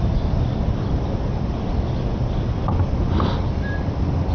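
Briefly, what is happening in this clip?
Small fishing boat on the water.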